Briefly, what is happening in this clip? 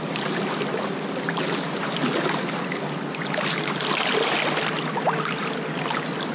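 Small lake waves lapping and washing over a shallow stony shore.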